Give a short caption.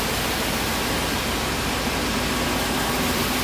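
1996 GMC Sierra 1500's 5.7-litre V8 idling steadily.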